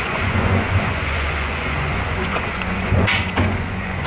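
Thin plastic fish bag being handled over a plastic cup: a few light crinkles and clicks and one sharp plastic click a little past three seconds in, over a steady low hum.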